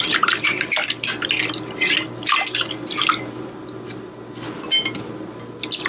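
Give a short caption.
Metal whisk beating tempura batter in a glass bowl.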